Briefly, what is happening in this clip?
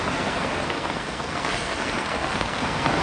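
Wind rushing across the microphone over sea waves washing against a rock breakwater: a steady rushing noise that swells and eases now and then.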